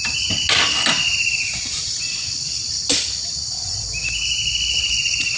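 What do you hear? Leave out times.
Steady high-pitched chorus of insects over an oil palm plantation, with short bird calls now and then.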